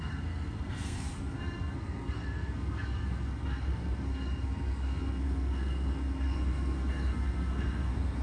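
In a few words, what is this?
diesel locomotive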